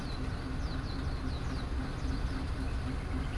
Yingge Dist., New Taipei City - Traveling by train
Railway, Traveling by train
Sony PCM D50+ Soundman OKM II